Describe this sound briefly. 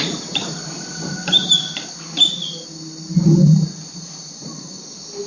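Whiteboard marker squeaking faintly on the board in short strokes as zigzag lines are drawn.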